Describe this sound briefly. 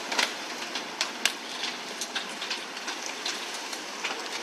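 Moored boats and pontoons cracking and crunching as a cargo ship's bow grinds through them: irregular snaps and bangs over a steady rush of churned water, with a low steady hum underneath.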